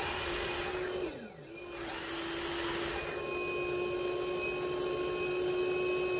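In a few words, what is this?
miter saw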